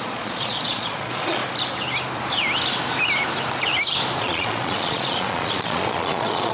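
Birds chirping outdoors: many short, high calls and quick swooping notes, over a faint steady low hum and background noise. A brief low swell of noise rises about five and a half seconds in.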